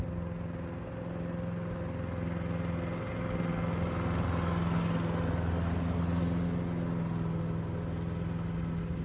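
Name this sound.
lawn mower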